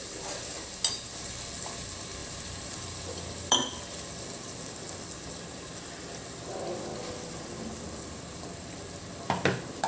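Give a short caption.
Green peas and freshly added green chutney paste sizzling steadily in oil in a pot.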